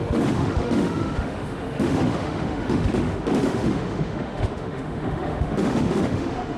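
Aerial firework shells bursting overhead in an irregular, rapid series of bangs, several close together at times, with spectators' voices underneath.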